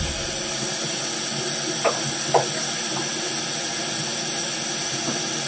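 Steady hiss with a faint hum, a low thump right at the start, and two brief soft sounds a little after two seconds in.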